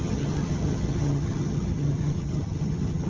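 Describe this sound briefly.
Steady low rumble of jet airliner cabin noise, engines and rushing air, heard inside the cabin during the descent to land.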